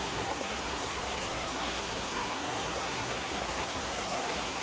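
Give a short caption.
Shallow rocky stream running fast over stones: a steady rush of water.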